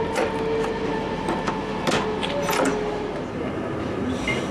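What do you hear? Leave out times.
Sleeper-compartment door lock and key card clicking and rattling as the card is worked at the lock and handle.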